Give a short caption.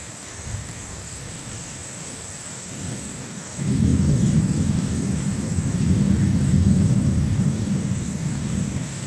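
Heavy rainstorm: a downpour pouring onto the ground and trees in gusty wind.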